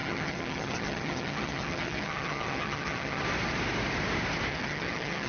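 Rain falling on a wet sidewalk and street: a steady, even hiss of splashing drops. A faint steady tone lasts about a second near the middle.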